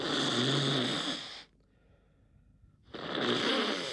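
A man snoring loudly in his sleep: two long snores, each about a second and a half, the second beginning about three seconds in.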